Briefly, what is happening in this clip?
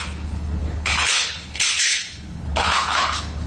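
Pretend gunshots from a toy-gun quick-draw game.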